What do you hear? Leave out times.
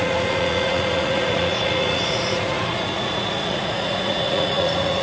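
Wood router mounted on a small 3040 CNC machine running steadily as it mills plywood, together with a vacuum pulling dust through the dust-collector hose. The router's whine changes pitch a couple of times as the cut goes on.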